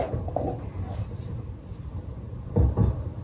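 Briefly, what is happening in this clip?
Small handling sounds of a plastic spoon and a plastic peanut butter jar and lid: a few sharp clicks and taps.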